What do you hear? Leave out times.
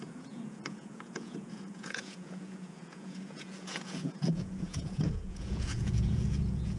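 Sharp metallic clicks and taps of a thin metal tool working at the retaining clip of the clutch hydraulic pipe's quick-release connector on the gearbox. Underneath is a steady, wavering buzz-like hum.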